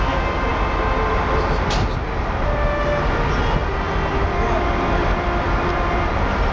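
Steady outdoor rumble, heaviest in the lows, with faint voices in the background and one short sharp click about one and a half seconds in.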